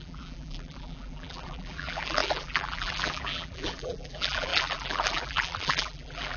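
Water splashing and sloshing in a shallow muddy puddle as someone wades barefoot through it. A run of irregular splashes begins about two seconds in.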